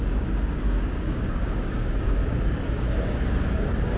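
Busy market ambience: a steady low rumble under a haze of crowd noise, with faint voices coming through near the end.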